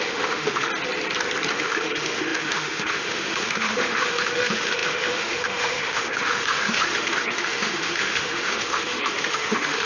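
H0-scale model train, a steam locomotive hauling passenger coaches, running along the track: a steady small-motor whir with many light clicks from the wheels over the rail joints.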